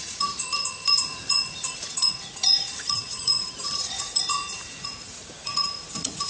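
Sheep bells clinking irregularly as the flock grazes. The strikes come about two a second, each ringing briefly at a few fixed pitches.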